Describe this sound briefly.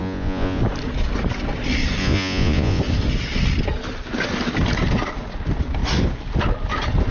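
Wind buffeting the microphone during a mountain-bike ride, under a steady low rumble with frequent short knocks and rattles from riding over rough ground.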